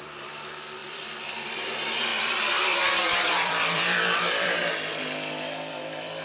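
Grand Prix class racing hydroplane running at full throttle on a time-trial lap: a steady, loud engine note that swells to its loudest about two and a half to three and a half seconds in, then eases off somewhat as the boat passes.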